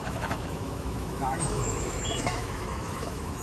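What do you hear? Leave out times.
Pav buns toasting in butter in a frying pan, with a metal knife clicking and scraping against the pan, over road traffic and background voices.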